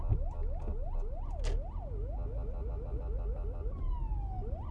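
Police car siren sounding close by, its tone rising and falling about twice a second. In the middle it switches briefly to a fast yelp of about eight short rises a second, then gives one falling tone near the end before the slower sweep resumes. A car engine rumbles low underneath.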